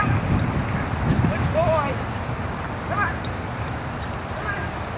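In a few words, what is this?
dog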